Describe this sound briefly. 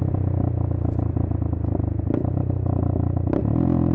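Honda MSX125 (Grom) single-cylinder four-stroke engine running through a TYGA full stainless race exhaust with carbon can, heard from the rider's seat.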